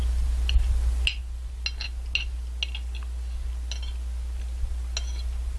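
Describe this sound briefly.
A metal spoon clinking and scraping against a ceramic plate in a string of light, sharp clicks.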